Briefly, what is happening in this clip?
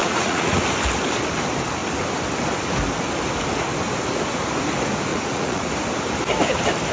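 Mountain stream water rushing steadily, with splashing from children kicking as they swim.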